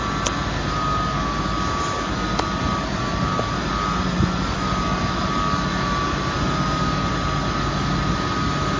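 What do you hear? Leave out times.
Class 755 train standing at the platform, its engines and equipment running with a steady hum and a steady high whine over it.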